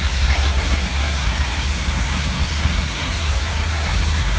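Wind buffeting the microphone as a fluttering low rumble over a steady outdoor hiss.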